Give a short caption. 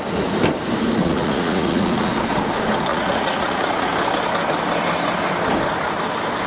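A JR Hokkaido KiHa 40 diesel railcar pulls in alongside a station platform, its wheels and brakes squealing as it slows.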